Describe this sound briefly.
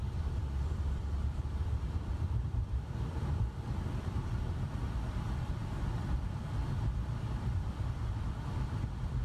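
Steady road noise inside a moving car's cabin: a low rumble of engine and tyres on wet pavement, with a hiss of tyre spray above it.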